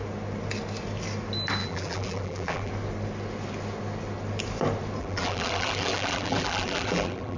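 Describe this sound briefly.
Kitchen knife working on a plastic cutting board as a rabbit leg is boned: scattered knocks and scrapes of the blade.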